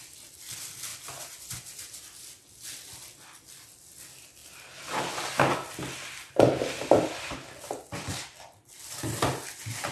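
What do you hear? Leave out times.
Irregular handling noises from a plastic-gloved hand lifting white cheese cubes out of brine and setting them into plastic tubs.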